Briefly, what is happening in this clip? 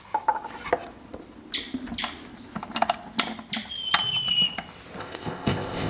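Emperor tamarins giving many short, very high-pitched chirps and squeaks, with short clicks and scratching sounds among them.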